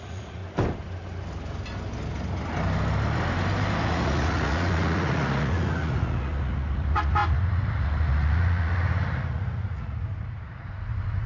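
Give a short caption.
A heavy truck drives past.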